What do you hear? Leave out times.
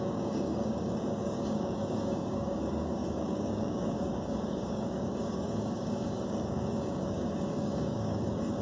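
City bus engine idling while the bus stands still, heard from inside the passenger cabin.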